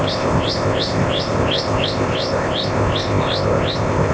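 A bird calling faintly: a run of about eleven short, high chirps, evenly spaced at roughly three a second, over a steady low background hum.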